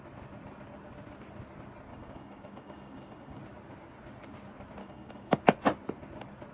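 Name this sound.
hammer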